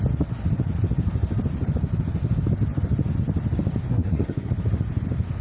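Hampton Bay Huntington III ceiling fan running, its blades driving air past the microphone: a steady low rush with a quick fluttering buffet.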